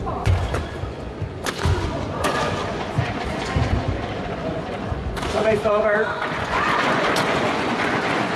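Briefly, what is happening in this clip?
Sharp knocks of racket and shuttle and a player hitting the court floor as a badminton rally ends.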